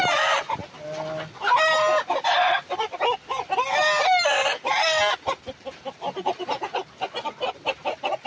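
Village chickens clucking and squawking loudly: several drawn-out calls in the first five seconds, then rapid short clucking.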